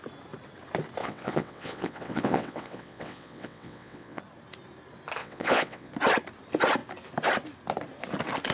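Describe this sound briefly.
Plastic wrapping on a 2021-22 O-Pee-Chee Platinum hockey blaster box and its card packs crinkling and tearing as they are opened by hand, in irregular bursts.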